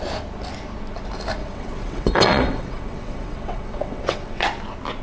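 Kitchen knife cutting around the top of a bell pepper on a bamboo cutting board and the pepper being pulled apart by hand: light crunching and tapping, with one louder sharp knock about two and a half seconds in.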